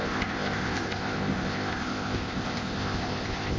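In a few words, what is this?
tractor engine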